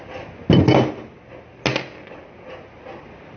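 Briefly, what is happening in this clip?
Metal clanks from TV wall-mount work.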